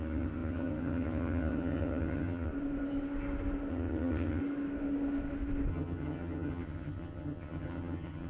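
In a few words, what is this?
jet engine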